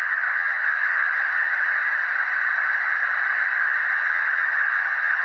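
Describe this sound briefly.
Zimo sound decoder in a Roco ÖBB 1043 model electric locomotive, playing through its two small speakers.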